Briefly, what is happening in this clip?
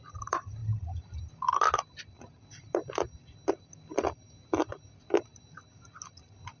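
Close-miked chewing with the mouth closed.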